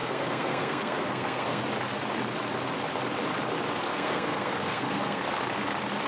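High-pressure fire hose jet spraying water onto a burning structure: a steady, loud rushing hiss with a faint low hum underneath.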